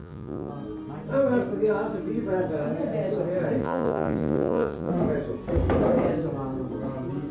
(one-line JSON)
{"title": "Oberbarmen, Wuppertal, Deutschland - adler-klause", "date": "2011-02-17 18:30:00", "description": "adler-klause, berliner str. 149, 42277 wuppertal", "latitude": "51.28", "longitude": "7.22", "altitude": "163", "timezone": "Europe/Berlin"}